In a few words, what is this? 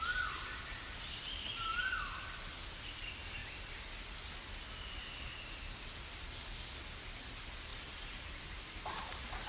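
barbet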